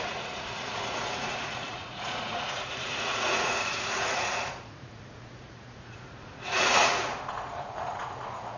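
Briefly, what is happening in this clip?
Small hobby robot car's DC gear motors whirring as it drives over a hardwood floor, its speed set by PWM from a game controller's joysticks.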